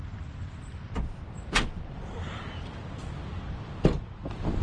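Latch and sliding side window of an ARE camper shell being worked by hand: sharp clicks about two seconds in, then knocks and a bump about four seconds in, over a steady low rumble.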